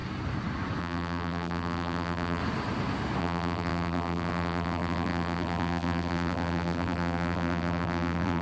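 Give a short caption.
Diesel train passing: a Class 03 shunter and its coaches rumbling by, the wheels clicking over rail joints as the carriages go past.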